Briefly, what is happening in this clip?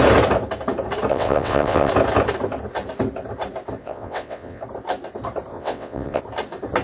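Computerized sewing machine top-stitching through layers of denim.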